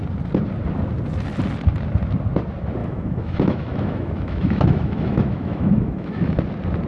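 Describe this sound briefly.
Aerial fireworks display.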